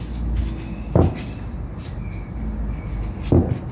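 Two brief knocks as a wooden window sash is handled and tilted, over a low steady hum.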